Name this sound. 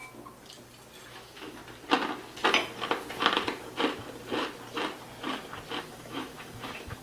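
chewing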